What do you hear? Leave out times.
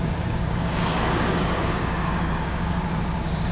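MAN TGX semi-truck's diesel engine idling steadily, heard from inside the cab.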